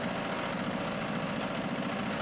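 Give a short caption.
A few sharp clicks.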